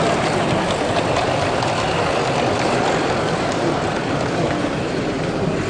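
Model train running along the layout track, its wheels ticking faintly over the rail joints, against a steady hubbub of a busy exhibition hall.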